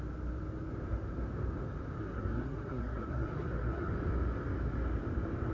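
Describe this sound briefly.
TVS Apache RTR 180's single-cylinder four-stroke engine pulling as the motorcycle accelerates on the road, mixed with wind and road rush; the sound grows gradually louder as speed builds.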